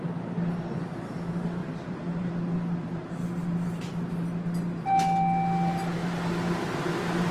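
Toronto Rocket subway train coming to a stop with a steady low motor hum, then its doors opening about five seconds in with a few clicks, a sudden rise in sound and a one-second chime tone.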